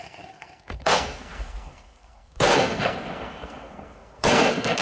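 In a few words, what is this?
firework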